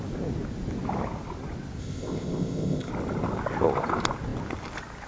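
Water splashing and sloshing around a small boat, with a few sharp clicks about four seconds in.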